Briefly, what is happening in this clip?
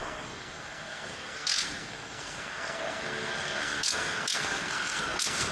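Vintage biplane's aero engine running as it flies past, its pitch falling as it goes by, with several sharp pops.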